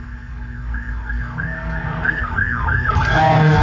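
Emergency vehicle siren in a fast yelp, each sweep falling in pitch, about three a second, growing louder as it approaches, with a louder blast near the end over a rising low rumble.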